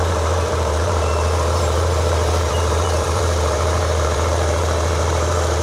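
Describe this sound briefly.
Allis-Chalmers HD21A crawler dozer's diesel engine running hard and steady while the dozer pushes dirt.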